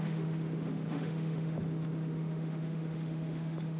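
Boat's outboard motor running steadily at slow trolling speed, an even hum.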